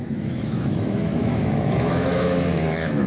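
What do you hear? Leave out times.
Several racing scooters pass one after another on a tight circuit, their small engines revving, the overlapping engine notes rising and falling in pitch.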